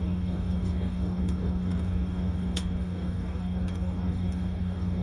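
Airport apron shuttle bus running, heard from inside the cabin: a steady low rumble with a constant hum.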